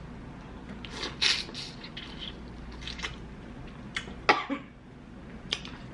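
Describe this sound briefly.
Close-miked eating sounds: scattered mouth clicks and smacks while chewing giant shrimp.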